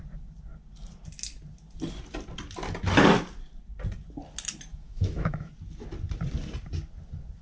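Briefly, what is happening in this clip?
Irregular knocks, scrapes and rustles of a person moving about and handling things among clutter and debris.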